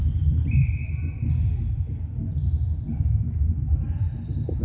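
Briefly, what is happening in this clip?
Players' court shoes thudding and squeaking on a wooden sports-hall floor during play.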